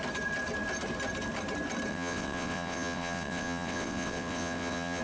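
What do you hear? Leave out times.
Steam traction engine running as it drives slowly past, with a fast, even mechanical clatter from its motion and gearing over a low rumble. A steady high-pitched tone sounds over it.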